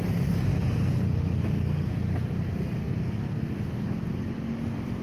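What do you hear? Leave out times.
Diesel-hauled passenger train passing close by, a loud low rumble of the locomotive and coaches running over the rails.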